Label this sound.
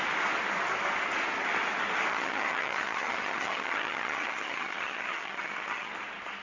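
audience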